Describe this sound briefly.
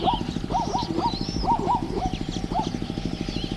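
Small birds chirping and calling around a waterhole.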